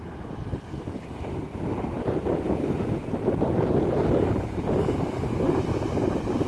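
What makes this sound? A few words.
ocean waves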